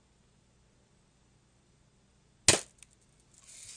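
Daisy Red Ryder lever-action, spring-piston BB gun firing a single shot: one sharp crack about two and a half seconds in, then a few faint ticks and a short soft hiss. The chronograph reads this shot at 288.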